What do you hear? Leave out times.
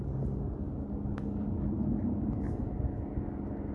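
A steady low motor hum, with a few faint clicks.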